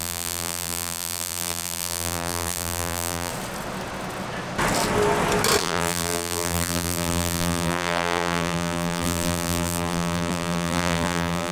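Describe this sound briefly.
Food-prep handling noises over a steady kitchen hum.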